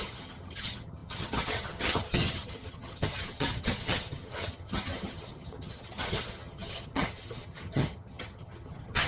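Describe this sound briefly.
A utility knife cutting through corrugated cardboard in an irregular string of short rasping strokes, with a few sharp clicks as the sheet is handled.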